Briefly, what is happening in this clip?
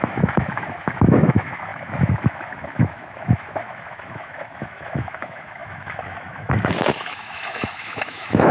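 Water and mud sloshing and splashing as two bullocks drag a wooden leveling board through a flooded paddy field, with their hooves splashing in the mud in an irregular patter.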